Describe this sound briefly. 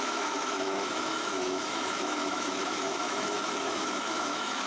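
Small benchtop wood lathe running steadily with a constant high whine, while a hand-held turning chisel cuts the spinning wooden blank.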